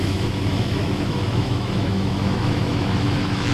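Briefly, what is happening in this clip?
The AutoGyro Calidus autogyro's four-cylinder Rotax engine drives its pusher propeller with a steady drone as it flies a low pass and climbs away.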